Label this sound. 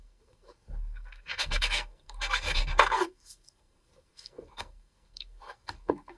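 knife on cutting board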